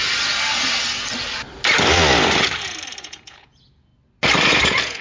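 Ryobi ES30 two-stroke string trimmer engine being started on choke with its electric touch-start. It fires about two seconds in, its pitch falls away and it dies. It catches again briefly near the end and fades.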